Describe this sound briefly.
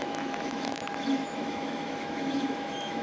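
Creality CR-X dual-extruder 3D printer running mid-print: a steady whine of its stepper motors and fans with faint scattered clicks.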